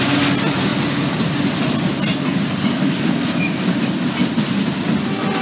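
Freight train's diesel locomotives, among them an RJ Corman GP7u, passing close by: engines running and steel wheels rolling on the rail, a loud, steady rumble and rattle.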